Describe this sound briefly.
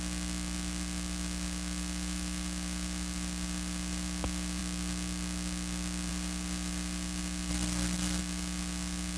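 Steady electrical mains hum with faint hiss on an otherwise silent soundtrack, broken by a few faint clicks.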